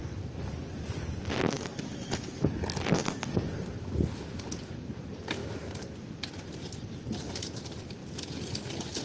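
Dry sticks or firewood snapping and crunching as they are handled: irregular sharp cracks. The loudest cluster falls between about one and a half and three and a half seconds in, and there is a lone crack near the end.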